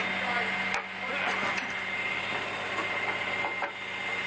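An engine idling steadily, with a sharp knock about a second in and scattered wooden knocks after it as the heavy wooden-wheeled steam fire pump is shifted on its platform.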